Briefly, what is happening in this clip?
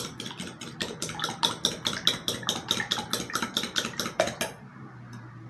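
A metal fork beating raw eggs in a ceramic bowl, clinking rapidly and steadily against the bowl's sides.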